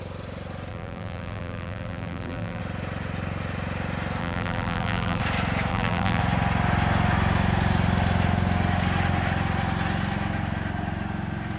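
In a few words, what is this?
lawn mower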